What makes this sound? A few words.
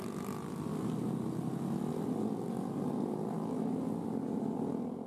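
motorcycle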